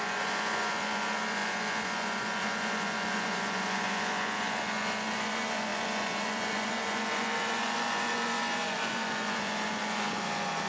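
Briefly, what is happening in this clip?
Sport motorcycle engine heard from on board at riding speed, its revs rising and falling through the bends, over steady wind rush.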